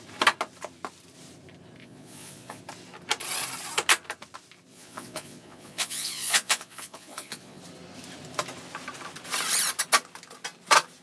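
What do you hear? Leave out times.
Plastic body panels of a Daelim Citi Best motorcycle being handled and pressed into place: irregular clicks, knocks and scraping rattles of plastic on plastic and on the frame.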